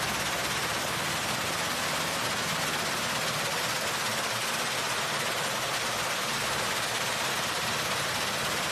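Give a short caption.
Gold wash plant with a vibrating sluice running: a loud, steady, dense rattling of shaking steel and gravel, with slurry flowing.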